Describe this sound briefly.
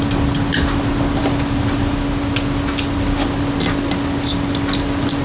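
Small metallic clicks and ticks of tiny screws and metal parts being handled and fitted into a Rolleiflex Automat camera body.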